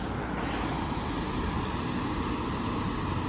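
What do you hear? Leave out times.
Steady outdoor background noise: an even hiss over a low rumble, with no single distinct event.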